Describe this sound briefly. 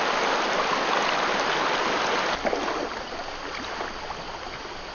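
Steady rush of a flowing river.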